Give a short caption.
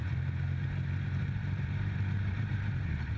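Microstock dirt track race car's engine running hard at a nearly steady pitch, heard from inside the car's cockpit.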